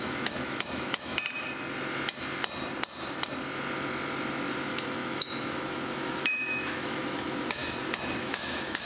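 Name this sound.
hammer on anvil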